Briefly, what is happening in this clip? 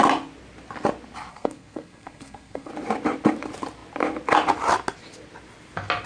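A small cardboard gift box being handled and opened: the lid scraping and the box rustling in several short bursts.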